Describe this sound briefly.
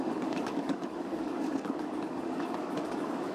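Ride-on miniature railway train rolling along the track: a steady rumble of the wheels, with scattered clicks over the rail joints.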